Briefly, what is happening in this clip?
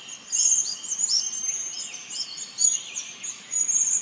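Morning bird chorus: many small birds chirping and twittering, with dense, high-pitched calls overlapping throughout.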